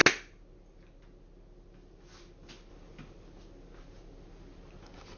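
A single sharp hand clap about a third of half a second in, followed by a few faint rustles and soft clicks of a person shifting and getting up.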